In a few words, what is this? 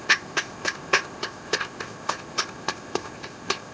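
ticking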